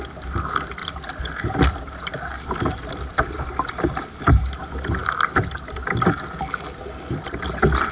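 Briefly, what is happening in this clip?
Paddling a Seabird Discovery sea kayak: the paddle blades dip and splash and water slaps the hull.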